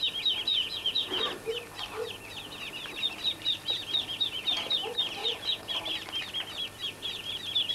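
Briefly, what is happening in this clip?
Muscovy ducklings peeping, many rapid high peeps in bouts with short breaks. Short low clucking notes from an adult bird come in small groups now and then.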